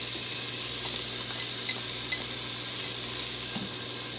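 Garlic, ginger and diced onion sautéing in a non-stick pot: a steady, soft sizzle.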